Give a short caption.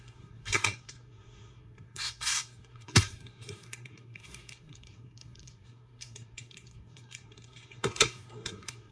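Irregular clicks and taps of hands handling a small plastic toy robot while prying at its battery pull tab, over a steady low hum.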